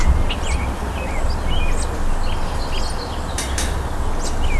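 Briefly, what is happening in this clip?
Mallard ducklings peeping: many short, high, thin calls coming on and off throughout over a steady outdoor noise bed.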